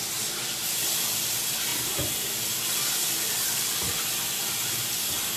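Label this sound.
water tap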